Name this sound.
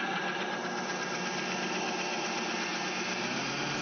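bandsaw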